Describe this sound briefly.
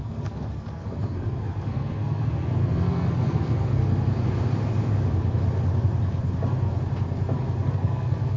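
Cummins ISL9 inline-six diesel of a NABI 40-SFW transit bus heard from the rear seats, running as the bus gets under way.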